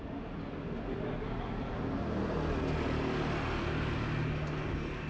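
A motor vehicle passing on the street: its noise swells to a peak about two and a half seconds in and then fades, over a low engine hum.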